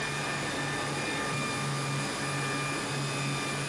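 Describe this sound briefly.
Cabin noise of a Mil Mi-26 heavy helicopter in flight: a loud, steady rush from its twin turboshaft engines and rotor, with several high whining tones over a low, pulsing hum.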